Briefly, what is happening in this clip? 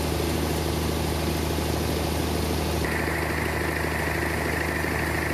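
Band sawmill running steadily as its blade saws through a large suar wood block, a constant machine hum with a steady pitch.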